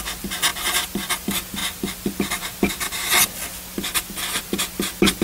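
Felt-tip marker writing on paper: faint, short scratching strokes as the letters are formed, with a slightly louder tap of the tip near the end.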